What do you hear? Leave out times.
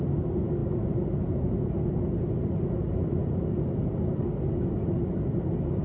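Steady cabin noise inside a Boeing 737-800 climbing after takeoff: its CFM56-7B engines and the rushing airflow make an even, low drone.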